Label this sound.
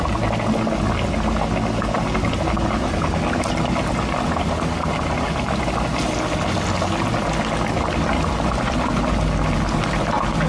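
frying oil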